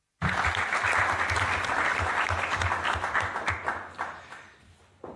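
Audience applauding. The applause starts abruptly about half a second in after a dead-silent gap, then dies away over the last couple of seconds.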